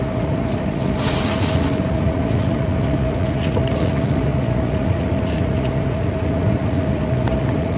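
Small clicks and rustles of hands picking food from foil and plastic containers, over a steady high-pitched hum; a short hiss about a second in.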